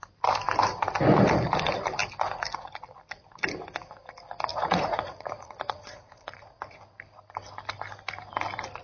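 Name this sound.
monkey chewing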